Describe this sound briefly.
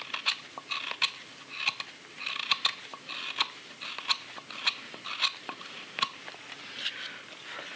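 Hook knife scooping out the bowl of a green sycamore belt cup.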